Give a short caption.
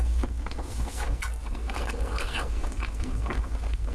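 Close-miked eating of spicy instant noodles: slurping up mouthfuls of noodles and chewing them.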